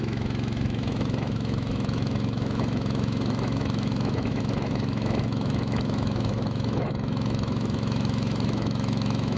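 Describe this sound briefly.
Motor of a long, narrow river motorboat running steadily under way: an even, unbroken engine hum that neither rises nor falls.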